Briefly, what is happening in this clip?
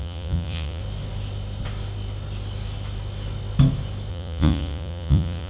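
Hands pressing and rubbing rolled-out pizza dough on a floured tabletop to round it off, with a few dull thumps on the table.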